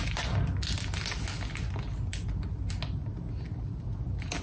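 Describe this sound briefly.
Plastic and paper bakery wrapping crinkling as a bun is handled and unwrapped.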